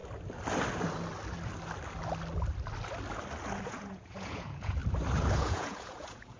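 Sea water rushing and splashing along the hull of a small sailboat under way, surging louder about half a second in and again past the middle.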